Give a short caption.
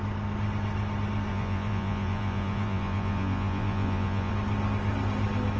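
Off-road vehicle engine running at a steady speed: an even, low hum that neither revs up nor slows down.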